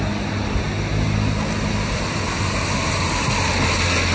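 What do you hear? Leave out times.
Road traffic: a steady low engine hum.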